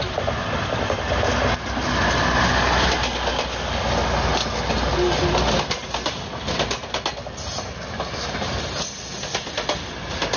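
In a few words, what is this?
diesel railcar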